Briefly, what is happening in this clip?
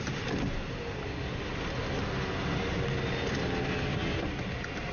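Double-stack container freight train rolling past, a steady rumble with irregular clicks and clatter of wheels on the rails.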